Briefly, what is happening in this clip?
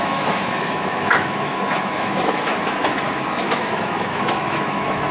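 Light clicks and knocks of the 3D-printed PLA airframe parts being handled and fitted together.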